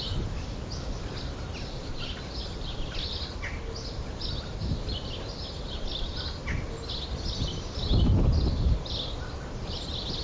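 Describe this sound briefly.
A songbird singing a long unbroken run of quick, high notes.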